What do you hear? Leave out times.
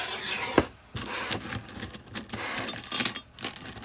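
Small wooden craft hearts clattering and clicking against each other and a tin mug as a hand rummages through them.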